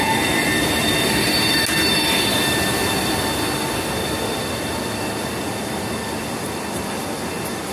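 Red Italo (NTV) high-speed train moving past along the platform: wheels rumbling on the rails with steady high whining tones over them. It is loudest one to two seconds in, then fades as the last cars go by.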